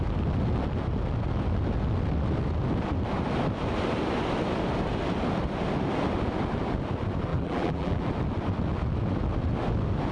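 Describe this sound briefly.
Wind buffeting the microphone of a GoPro carried on a moving vehicle at road speed, mixed with steady road and tyre noise.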